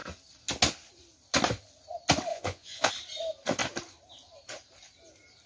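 Steel hoes chopping into and scraping through heaped damp earth as it is mixed into mud for adobe bricks. The strokes are irregular, roughly two a second.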